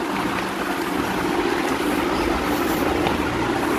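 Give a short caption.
Steady low rumbling background noise with no distinct knocks or events.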